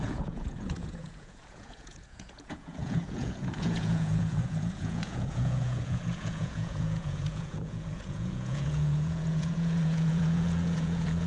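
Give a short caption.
A Sea-Doo GTI jet ski's two-stroke engine revs up and pulls away across the water.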